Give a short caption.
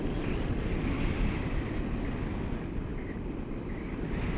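Wind rushing over the camera's microphone in flight under a tandem paraglider: a loud, steady rush, heaviest in the low end, that swells and eases with the airflow.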